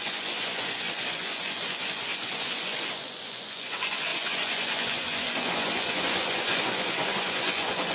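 Graphite pencil shading on paper: rapid, even back-and-forth scratching strokes as a swatch of a value scale is filled in, with a brief pause a little past two and a half seconds in.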